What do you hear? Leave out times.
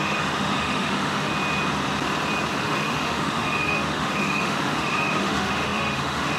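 Heavy diesel engines of an articulated dump truck and a Komatsu PC210 LC tracked excavator running steadily.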